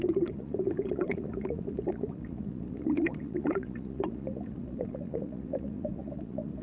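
Water gurgling and bubbling, with many irregular small clicks and pops that cluster a little after two and a half and three and a half seconds in.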